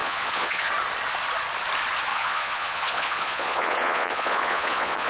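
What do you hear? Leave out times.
Steady outdoor hiss.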